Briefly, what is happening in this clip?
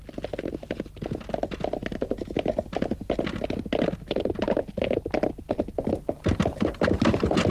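Hoofbeats of several horses pulling carriages, a fast stream of knocks over the rumble of the carriages.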